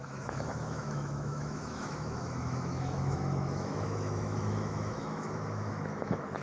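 Distant aircraft passing overhead: a steady low engine drone that drops a little in pitch midway, with a few sharp clicks about half a second in and near the end.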